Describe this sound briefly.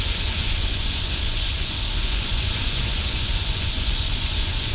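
Motorcycle cruising at road speed, heard from a camera mounted on the bike: a steady rush of wind over the microphone with a deep engine and road rumble underneath.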